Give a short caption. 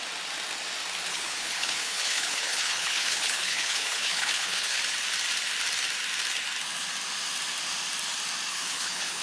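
N-gauge model of the KATO 683 series 4000 'Thunderbird' electric train running on layout track: a steady hissing rush of small metal wheels rolling on the rails.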